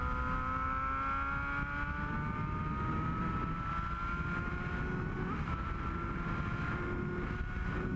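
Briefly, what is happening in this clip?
Straight-piped Suzuki GSX-R750's inline-four exhaust under hard acceleration.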